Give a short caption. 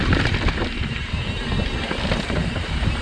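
Mountain bike rolling fast down a dirt singletrack: a steady low rumble of tyres on the trail and wind on the microphone, with frequent small knocks and rattles from the bike over bumps.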